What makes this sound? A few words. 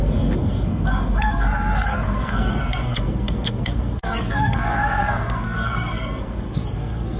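rooster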